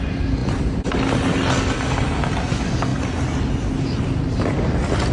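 Sharp clacks of a hockey stick striking a puck on the ice, the loudest about half a second in and another near the end, over a steady low hum.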